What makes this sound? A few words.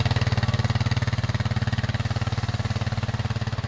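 ATV engine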